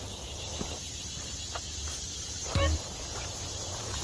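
A single sharp knock with a brief ringing tail about three seconds in, over faint steady background noise, with a couple of faint clicks before it.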